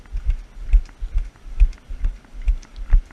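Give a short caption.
Brisk walking steps carried through a body-worn action camera.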